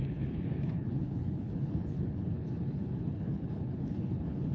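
Steady low rumble of an Airbus A350-900's Rolls-Royce Trent XWB engines and the airflow, heard inside the passenger cabin while the jet climbs out after takeoff.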